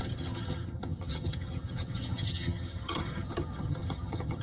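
A 13 mm spanner working the nut on a gearbox selector linkage as it is tightened: faint scraping and rubbing of metal, with two sharp metallic clicks about three seconds in.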